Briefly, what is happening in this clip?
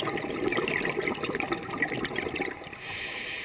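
Scuba diver breathing through a regulator underwater: a short hiss on each inhale.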